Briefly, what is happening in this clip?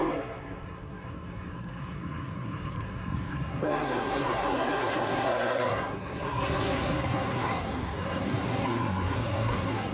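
Freight locomotive's multi-chime air horn blowing the grade-crossing signal, long, long, short, long, over a crossing bell ringing steadily.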